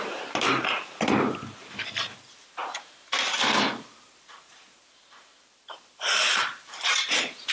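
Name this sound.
tool handling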